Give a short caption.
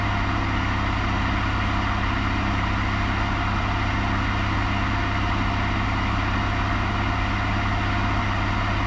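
Van's RV-4 light aircraft's piston engine and propeller droning steadily, heard from inside the cockpit along with airflow noise.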